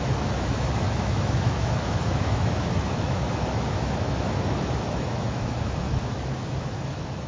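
Wind buffeting the microphone: a steady rushing noise with gusty low rumble, slowly fading away toward the end.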